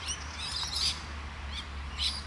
Mitchelton, Brisbane. Down by the Creekbed.
Late afternoon, bird calls, running creek water, cars in nearby street.
Everton Park QLD, Australia, 11 July 2010